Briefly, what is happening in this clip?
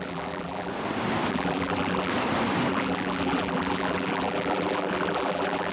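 Rushing white water of a mountain waterfall cascading over rocks, swollen and in full flow after heavy rain.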